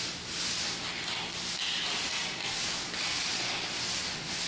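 Small handheld scraper rasping over a bare concrete floor in repeated short, irregular strokes, scraping off stuck-on residue.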